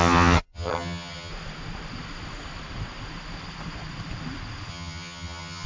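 Rushing stream water that cuts off abruptly under a second in. Then a soft thump and a quieter outdoor background with a steady high-pitched insect drone.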